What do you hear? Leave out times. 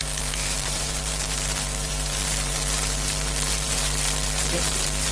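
A few faint clicks.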